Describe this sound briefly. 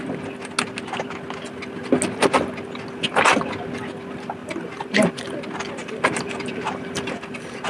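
Soft, irregular eating sounds: fingers mixing rice and tilapia curry on a steel plate, with chewing and lip smacks as small clicks.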